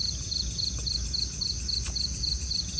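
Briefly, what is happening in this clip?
Night insects chirping.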